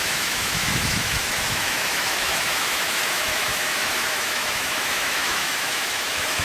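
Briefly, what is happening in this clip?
Heavy rain pouring steadily, a dense even hiss of rain hitting a tiled roof and flooded ground.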